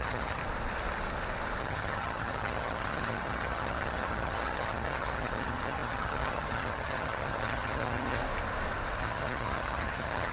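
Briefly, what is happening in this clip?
Many vertical jets of a park fountain falling back into the basin: a steady rush of splashing water, with a low rumble underneath.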